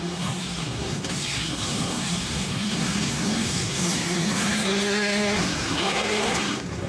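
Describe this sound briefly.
Several small dirt bike engines running on a motocross track, their pitch rising and falling as the riders accelerate, shift and back off.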